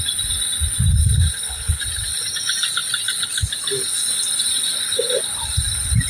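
Insects buzzing and chirping steadily in the background, a constant high drone with rapid chirps beneath it. Brief low thumps come about half a second in and again near the end.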